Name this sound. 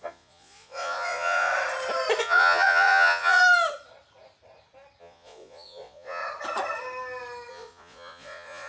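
rooster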